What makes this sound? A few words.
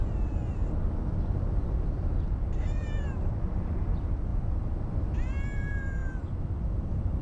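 cat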